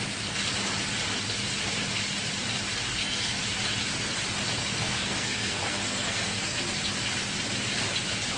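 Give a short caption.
Food sizzling steadily in a pan on the stove, an even rain-like hiss.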